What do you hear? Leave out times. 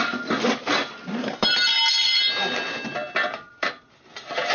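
Steel telescoping basement support jack clanking and rattling as it is handled and carried into place.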